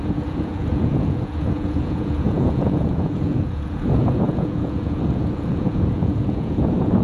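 Wind buffeting the microphone of a camera carried on a moving bicycle at about 28 km/h: a steady low rumble of rushing air, with a faint steady hum underneath.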